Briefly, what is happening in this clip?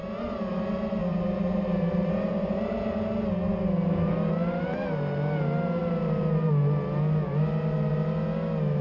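Brushless motors and propellers of a modified Eachine Wizard X220 FPV racing quadcopter whining in flight, several tones rising and falling together as the throttle changes.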